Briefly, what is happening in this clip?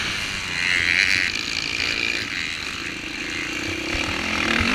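Motocross dirt bike engine being ridden hard, its revs climbing and dropping again and again through the gears, under a steady wash of wind noise. A few sharp knocks stand out along the way.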